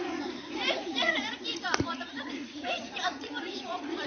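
Many children's voices chattering and calling out over one another, with a single sharp click about halfway through.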